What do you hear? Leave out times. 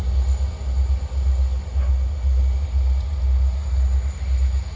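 Diesel switching locomotives running as they pull a tank car away: a low, uneven rumble with a faint steady hum.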